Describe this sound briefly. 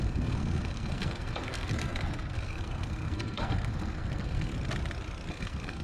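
Bicycle riding on paved paths: steady low rumble of wind on the handlebar-mounted microphone and tyre noise, with a few sharp clicks and rattles from the bike over bumps.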